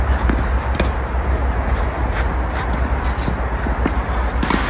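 Scattered light knocks and scuffs of tennis play over a steady low hum, with one louder, sharper hit near the end.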